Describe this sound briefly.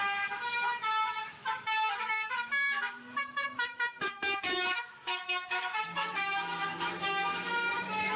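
Bus telolet horn, a multi-tone air horn, playing a tune of changing notes.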